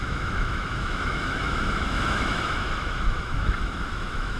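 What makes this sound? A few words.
ocean waves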